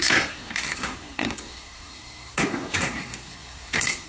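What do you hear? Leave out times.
Hand ratchet wrench clicking in fast runs as small quarter-20 bolts are tightened.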